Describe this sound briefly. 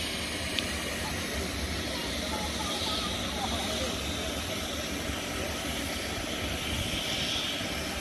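Fan-type snowmaking gun running: a steady rushing noise with a deep rumble beneath.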